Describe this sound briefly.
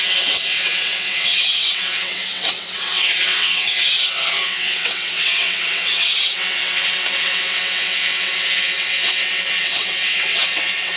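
Bench-mounted electric motor spinning an abrasive sanding disc, with thin wooden strips pressed against it one after another: a steady motor whine and hum under a grainy rasp of wood being sanded that swells and eases with each strip, with occasional light clicks of the wood pieces.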